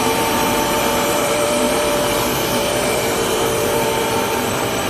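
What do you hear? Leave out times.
Three-layer cast stretch film production line running: a steady machine hum and whine from its electric drive motors, with several steady tones over an even noise.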